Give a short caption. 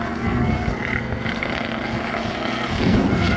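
Desert Aircraft DA170 170 cc twin-cylinder two-stroke petrol engine and propeller of a 40% scale Yak 55 model aerobatic plane in flight.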